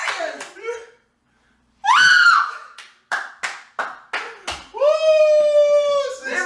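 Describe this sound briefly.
People whooping and yelling in celebration.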